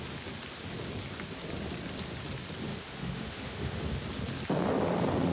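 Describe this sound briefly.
Heavy rain and running floodwater.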